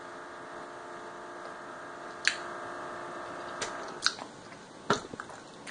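Close-up mouth sounds of someone chewing Hot Tamales cinnamon candies, with several sharp clicks. A steady hum underneath stops about four seconds in.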